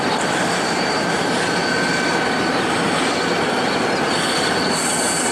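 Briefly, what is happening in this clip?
Freight train rolling past at a distance.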